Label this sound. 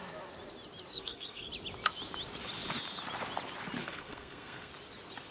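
bird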